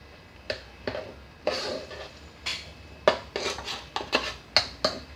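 A metal cooking pot clinking and scraping as corn couscous farofa is mixed inside it: a string of irregular sharp knocks, coming thicker in the second half.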